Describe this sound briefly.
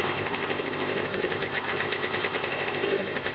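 Old farm tractor's engine running steadily at idle, heard close up.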